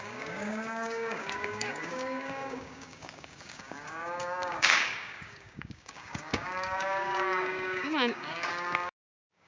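A herd of cattle mooing and bawling, many overlapping calls from several cows at once. A brief loud rush of noise cuts in about halfway, and the calls stop abruptly near the end, leaving only a faint background.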